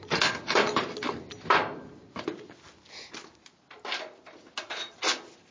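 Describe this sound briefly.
Steel crane parts, bolts and hand tools clanking and clinking against a steel diamond-plate trailer deck as a truck bed crane's mast is fitted to its mount, in irregular clusters with quiet gaps between them.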